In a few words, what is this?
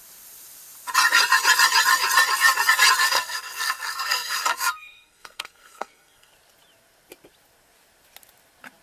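frying pan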